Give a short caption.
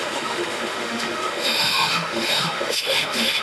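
Wood lathe running with a steady motor hum.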